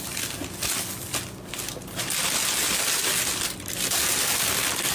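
Plastic bag crinkling and rustling as it is handled and rummaged through, scattered crackles at first, then louder and more continuous from about two seconds in.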